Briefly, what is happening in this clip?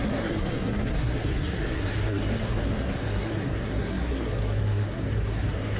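Wind buffeting a bicycle-mounted action camera's microphone over the rumble of a bicycle ridden along a street.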